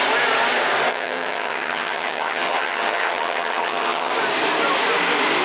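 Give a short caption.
A pack of dirt-track stock cars racing, their engines running at speed with pitch that rises and falls as they go around the oval.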